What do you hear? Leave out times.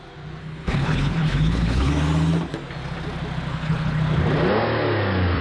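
The trial-built Mercedes G-Class's turbocharged diesel engine running at high revs and being revved as the truck climbs onto a trailer, heard in several edited cuts.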